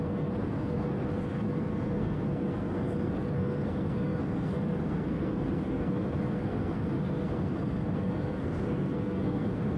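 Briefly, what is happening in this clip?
Steady cabin noise inside an Airbus A319 on its descent toward landing: the even roar of the engines and of air rushing past the fuselage and wing, with a steady mid-pitched hum running through it.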